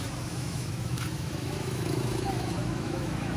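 A steady low engine-like hum with faint voices talking in the background.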